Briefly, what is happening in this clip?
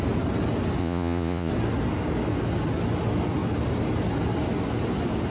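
KAI Commuter 205-series electric multiple unit pulling into the station: a steady rumble and rattle of the cars running past on the track.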